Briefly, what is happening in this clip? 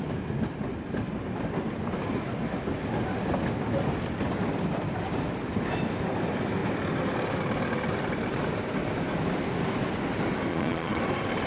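First-generation diesel multiple unit moving off along the platform.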